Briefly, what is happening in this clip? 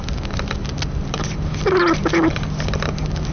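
Kapton tape being pulled off its roll and handled: scattered light clicks and ticks with a few short squeaks.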